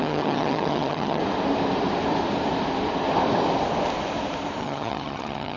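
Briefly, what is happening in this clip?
Passenger train rolling along the track below and moving away.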